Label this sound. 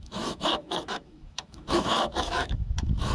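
file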